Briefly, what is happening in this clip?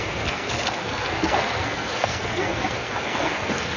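Shallow, fast-flowing river rushing steadily over a stony bed, with a few short splashes.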